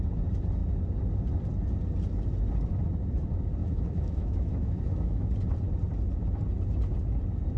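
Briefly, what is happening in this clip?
Jet airliner's engines at takeoff power during the takeoff roll, heard from inside the cabin as a loud, steady roar with a deep rumble.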